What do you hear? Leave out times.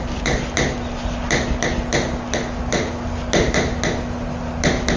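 Chalk writing on a board: an irregular run of faint taps and short scratches as letters are formed, with a faint steady hum underneath.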